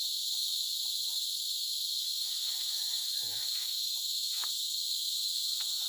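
Steady, high-pitched insect chorus in the garden vegetation, one continuous shrill drone that neither stops nor changes.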